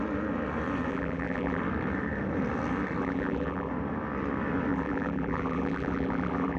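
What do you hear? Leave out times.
A pack of motocross dirt bikes revving as they climb a steep dirt hill track, many engines overlapping in a continuous buzz that rises and falls in pitch.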